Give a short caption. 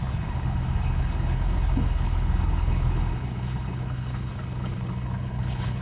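Diesel engine of heavy earthmoving machinery running steadily, with a few short knocks.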